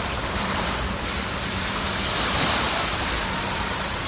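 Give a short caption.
Sea surf washing on a beach: a steady, even rush of waves, with some wind on the microphone.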